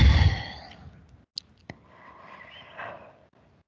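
A person's breathy sigh close to the microphone that starts loud and fades over about a second. It is followed by two faint clicks and a second, softer breath.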